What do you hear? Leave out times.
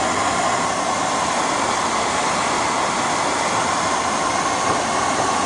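Vidal Sassoon hand-held hair dryer running steadily, blowing hot air onto frosted refrigerator evaporator coils to melt the ice.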